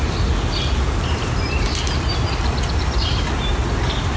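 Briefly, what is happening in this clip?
A cat chewing and crunching its food, a scatter of small clicks over a steady low rumble.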